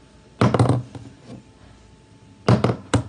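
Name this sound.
highlighter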